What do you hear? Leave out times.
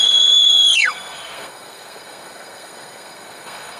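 Shepherd's whistle commands to a working Border Collie herding sheep. One long steady note.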